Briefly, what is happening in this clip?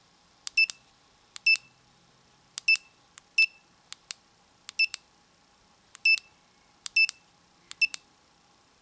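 Lucky FF518 wrist fish finder watch giving a short high beep with each button click as its settings menu is stepped through.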